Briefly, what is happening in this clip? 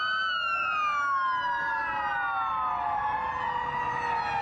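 Sirens of a fire department ambulance and fire engine responding.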